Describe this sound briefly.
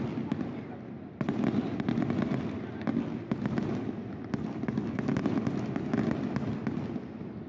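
An aerial fireworks display.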